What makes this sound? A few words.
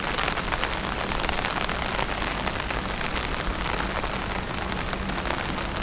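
rain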